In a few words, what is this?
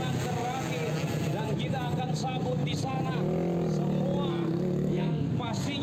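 motorcycle engine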